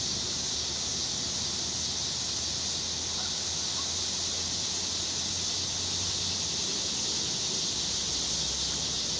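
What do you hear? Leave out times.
Steady, high-pitched drone of an insect chorus that holds level throughout, with no heron call.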